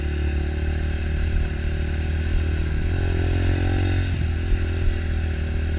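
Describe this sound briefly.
Dirt bike engine running under throttle on a trail ride.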